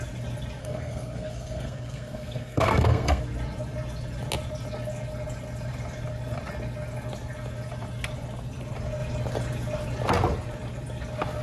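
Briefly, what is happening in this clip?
Small blue-handled cutters snipping away the melted rubber around the eye of a Big Mouth Billy Bass skin: a few short sharp snips and handling noises of the rubber skin.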